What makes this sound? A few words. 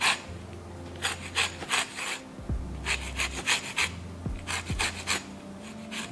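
grater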